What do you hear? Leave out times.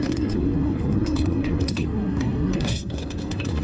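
Rollback tow truck running with its hydraulic winch engaged, a steady hum, while it winches a trailer up the tilted steel bed.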